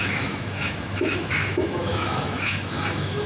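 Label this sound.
safety razor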